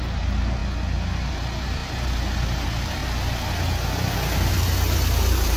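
Guardia Civil helicopter flying low past, a steady low rotor thrum that grows louder toward the end as it comes closer.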